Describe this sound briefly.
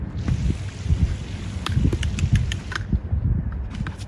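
Miniature Schnauzer on a leash walk, moving about and sniffing. Scattered small clicks and ticks run over a low rumbling noise.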